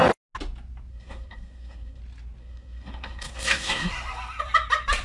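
Mostly quiet room with a few small knocks and rustles; near the end, a person laughs in a few quick pulses.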